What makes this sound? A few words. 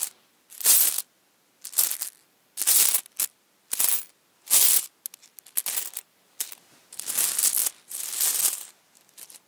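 coins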